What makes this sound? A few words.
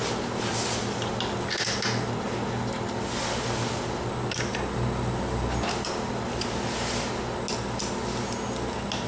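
ratchet wrench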